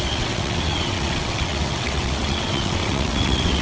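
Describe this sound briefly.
Outdoor ambience: a steady low rumble.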